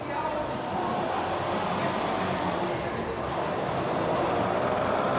saarbrücken's soho. recorded after midnight, oct 18th, 2008.